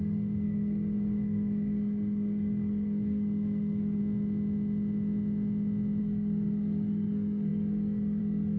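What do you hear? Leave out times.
Boeing 767-300 jet engines and airflow heard inside the passenger cabin while climbing out after takeoff. A steady loud drone with a strong low hum and a few fainter steady tones above it.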